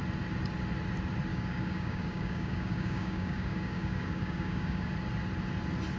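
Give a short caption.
Steady cabin noise inside a Boeing 787-8 airliner during pushback: a constant hum with several steady whining tones that do not change.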